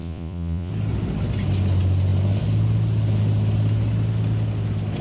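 Engine of an armoured vehicle running under load as it drives through mud, heard close up from on top of its hull; the engine note shifts up and down a few times.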